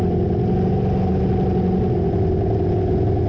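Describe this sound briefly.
Hallett long-deck flat-bottom jet boat's engine running under way.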